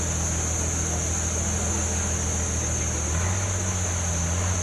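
Boat engine running steadily with a low hum that steps up slightly in pitch a little over three seconds in, under a constant hiss.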